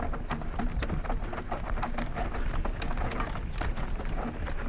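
Mountain bike rattling and clattering at speed down a rocky dirt trail: a dense run of quick knocks from the tyres, chain and frame over rocks and roots, over a heavy low rumble of wind and ground on the helmet camera.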